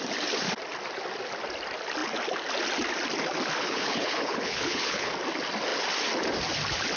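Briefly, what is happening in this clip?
Fast taiga river rushing over stones: a loud, steady rush of water.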